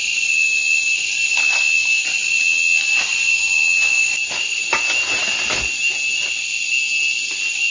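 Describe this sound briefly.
Steady high-pitched insect chorus with a thin, even whine, and light knocks and taps scattered through it at irregular intervals.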